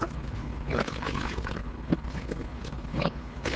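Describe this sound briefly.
Lidded plastic food containers of raw eggs handled and shaken on a kitchen counter to scramble the eggs: scattered irregular knocks and rustles of plastic.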